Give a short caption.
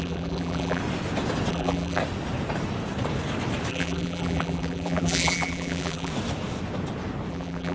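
Freight cars (flatcars and boxcars) rolling steadily past, a continuous rumble with the clickety-clack of wheels over rail joints.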